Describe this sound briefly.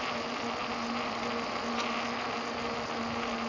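Bicycle rolling along a paved trail.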